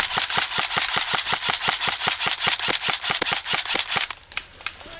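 Airsoft rifle firing a long, steady string of shots, about seven a second, stopping about four seconds in; a few shots near the middle are louder.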